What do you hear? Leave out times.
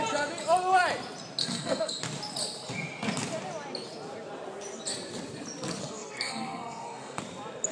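Basketball game in a large gym hall.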